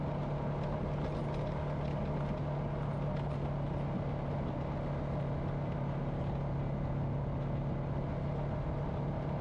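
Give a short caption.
Honda FourTrax Foreman ATV engine running at a steady cruise, its pitch drifting only slightly, over a constant rush of wind and tyres on the dirt road.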